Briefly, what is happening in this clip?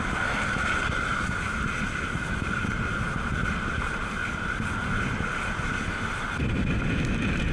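Bicycle ride on a wet road heard from a handlebar-mounted camera: wind buffeting the microphone and tyres hissing on the wet surface.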